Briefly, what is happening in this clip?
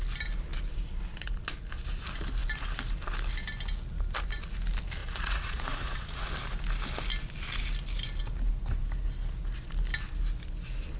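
Hands crushing and crumbling pressed gym chalk shots with crunchy cornstarch centres: a continuous gritty, crunchy crumbling of chalk, broken now and then by sharp snaps as pieces break apart, over a steady low hum.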